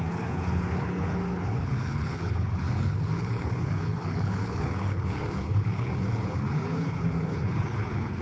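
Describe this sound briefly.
Several full-size demolition derby cars' engines revving hard, up and down over and over and overlapping, as the cars push and ram one another. The engines are loud and run without a break.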